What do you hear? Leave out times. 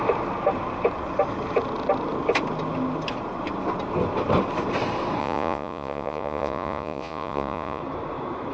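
Steady engine and road drone inside a moving vehicle's cab at highway speed, with faint steady tones.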